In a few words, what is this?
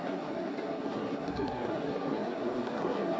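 miniature train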